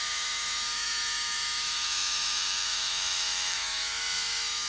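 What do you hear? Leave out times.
Electric beard trimmer buzzing steadily as it cuts hair on a head, its pitch dipping slightly now and then.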